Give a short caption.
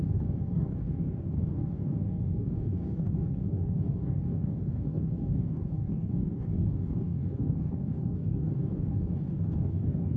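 Cabin noise of a Boeing 777-200's twin jet engines at takeoff thrust as the airliner lifts off and climbs out. It is a loud, steady rush with a faint steady whine above it.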